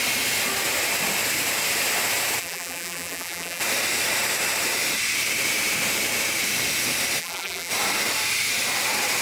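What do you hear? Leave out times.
Airbrush spraying transparent black paint: a steady hiss of compressed air.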